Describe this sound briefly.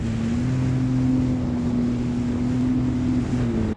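Jet ski engine running under way over choppy water, with the rush of spray and wind on the microphone.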